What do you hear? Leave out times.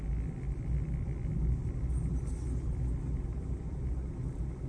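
Steady low rumble of a car driving along a road, engine and tyre noise heard from inside the car.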